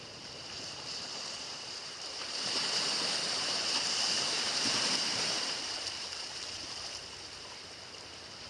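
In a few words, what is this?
waves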